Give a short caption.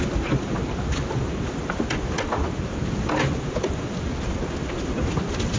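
Small, sharp metal clicks and taps of needle-nose pliers working the grille's mounting tabs on a pressed-steel Tonka toy truck cab.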